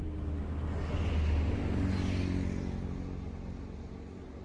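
A motor vehicle passing close by: engine and tyre noise swell to a peak about two seconds in, the engine's pitch drops as it goes past, then the noise fades.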